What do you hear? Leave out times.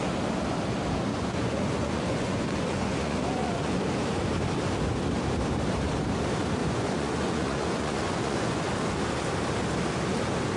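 Ocean surf breaking and washing up a sandy beach.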